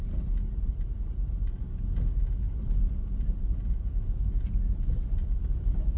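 A car driving slowly over a paver-stone street, heard from inside the cabin: a steady low rumble of engine and tyres, with a few faint ticks.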